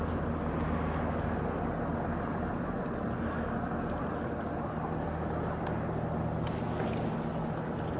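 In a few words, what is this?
engine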